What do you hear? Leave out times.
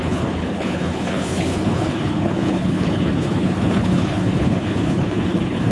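Diesel engines of demolition excavators running steadily with a low hum, a high-reach demolition excavator among them, and a few faint knocks of concrete being broken.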